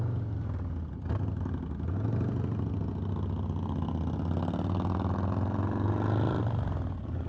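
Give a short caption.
Harley-Davidson Road Glide's Milwaukee-Eight 107 V-twin through an aftermarket TBR exhaust, pulling away from a stop.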